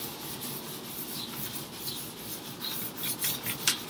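Chamois cloth rubbing over charcoal-covered drawing paper in faint, repeated strokes, smoothing the charcoal into an even mid-tone. A brief click near the end.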